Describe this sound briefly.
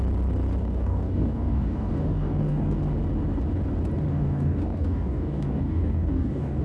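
Airbus A320-251N's CFM LEAP-1A jet engines heard from inside the cabin: a loud, steady roar of engine and airflow with faint steady whining tones on top.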